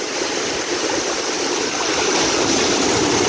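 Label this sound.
sea waves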